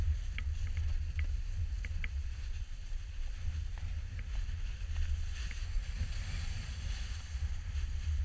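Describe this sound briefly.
Wind rumbling on a moving action camera's microphone while snowboarding downhill.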